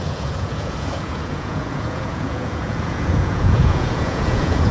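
Wind buffeting the microphone, with the distant hum and spray of a small radio-controlled Miss GEICO racing boat running fast across the pond. A stronger gust comes about three and a half seconds in.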